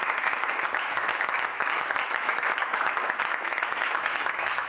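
Audience applauding: many people clapping in a dense, steady patter that holds at an even level.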